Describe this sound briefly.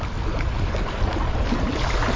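Steady wind and water noise.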